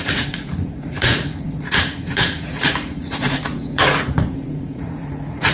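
Kitchen knife chopping tomatoes on a wooden cutting board: a series of irregular knocks as the blade strikes the board, roughly one or two a second.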